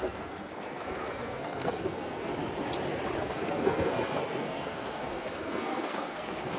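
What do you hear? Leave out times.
Sea surf washing in, with wind buffeting the microphone.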